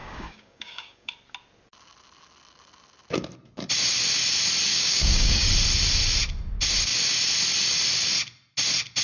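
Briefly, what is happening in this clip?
Compressed-air paint spray gun hissing.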